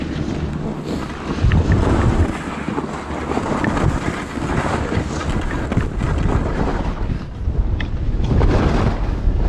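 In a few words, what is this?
skiing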